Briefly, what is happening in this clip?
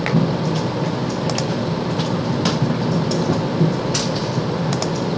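Irregular clicking of computer keyboards and mice, a dozen or so sharp clicks, over a steady low room hum.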